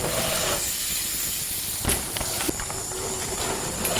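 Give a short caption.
Steady outdoor hiss on dirt BMX trails.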